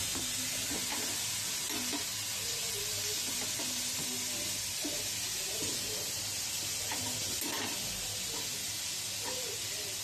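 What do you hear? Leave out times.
Vegetables sizzling in a steel kadai (wok) on a gas stove, with a steady frying hiss, while a metal spatula stirs and scrapes the pan. There are a few sharp metal clanks, the loudest two early on.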